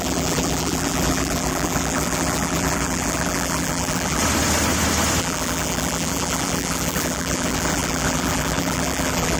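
Tractor-driven drum threshing machine running steadily as bundles of cut crop are fed in. The tractor engine's low drone mixes with the whir of the threshing drum, unchanging throughout.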